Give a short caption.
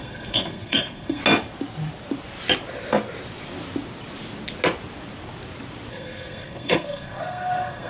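Metal spoon clinking and scraping against a ceramic plate while rice and noodles are scooped up and eaten.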